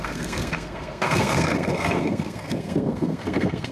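Kick scooter wheels rolling over rough, coarse asphalt, a continuous gritty rumble with many small clicks that gets louder about a second in.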